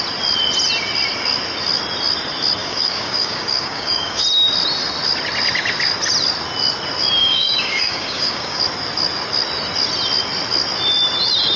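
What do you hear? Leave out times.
A steady, high, finely pulsing insect trill like a cricket's, with short bird chirps scattered over it.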